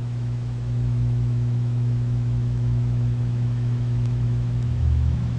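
Steady low electrical hum, mains hum with a few overtones, with a couple of faint ticks about four seconds in.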